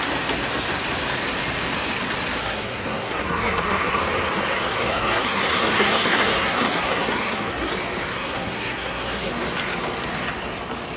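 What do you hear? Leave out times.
Postwar Lionel O-gauge freight train running on its track: the Erie Alco diesel's electric motor whirring and the wheels rolling over the rails.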